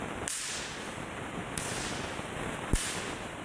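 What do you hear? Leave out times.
Snap poppers (bang snaps) cracking one at a time at irregular intervals, about a dozen sharp pops, some in quick pairs, over a steady hiss.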